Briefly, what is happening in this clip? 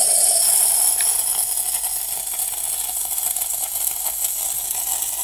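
Bosch Tassimo Vivy pod coffee machine brewing into a mug.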